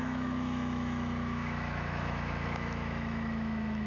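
1998 Land Rover Discovery engine held at high revs in a burnout on hard dirt, the wheels spinning. The engine note is steady and sags a little near the end.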